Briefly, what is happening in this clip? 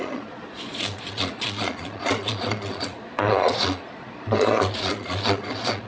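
A sil-batta grinding stone is rubbed back and forth over the grooved slab, crushing whole spices and chillies into masala.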